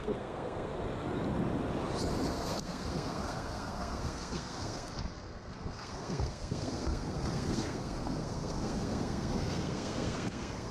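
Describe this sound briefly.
Whitewater rapids rushing and splashing around a kayak, with wind buffeting the microphone.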